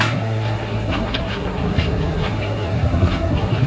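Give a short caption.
Close-up chewing of crunchy raw vegetables, with scattered wet mouth clicks.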